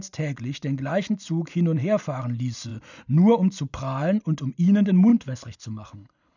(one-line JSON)
{"title": "bei wahlhausen - im werratal", "date": "2009-08-08 22:49:00", "description": "Produktion: Deutschlandradio Kultur/Norddeutscher Rundfunk 2009", "latitude": "51.29", "longitude": "9.98", "altitude": "156", "timezone": "Europe/Berlin"}